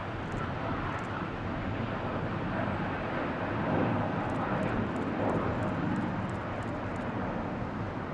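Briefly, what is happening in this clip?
Boeing 787-9 jet engines at take-off thrust as the airliner lifts off and climbs away.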